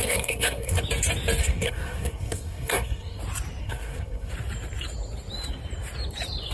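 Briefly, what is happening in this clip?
Small woodland birds chirping now and then over a low wind rumble. There are two stretches of rustling and scraping as camping kit and a metal dish are handled, and a couple of sharp clicks.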